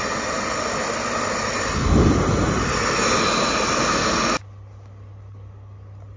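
Blow dryer running with a steady rush of air, with a brief louder gust about two seconds in; it cuts off suddenly after about four and a half seconds, leaving a faint low hum.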